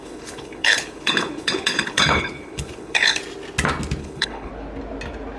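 Chunks of cut watermelon tipped from a clear container into a ceramic bowl: a quick run of about a dozen clinks and knocks as the pieces land and the container strikes the bowl, starting about half a second in and lasting some three and a half seconds.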